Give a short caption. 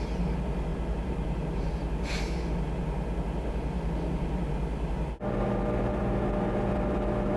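A steady low hum with a few short rustles as food is handled at an open refrigerator.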